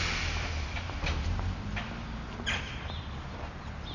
Poznan, Jana III Sobieskiego housing estate - insulation workers
construction workers during their duties on a scaffolding, putting up insulation material on the building. drilling, lifting things, hammering, power cutting, talking.